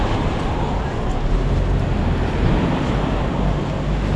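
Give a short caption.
Small motorbike and scooter engines running and revving, their pitch rising and falling one after another.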